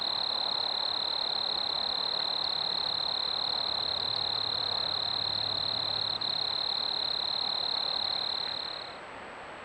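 A calling animal's steady high-pitched trill, held without a break and fading out about nine seconds in.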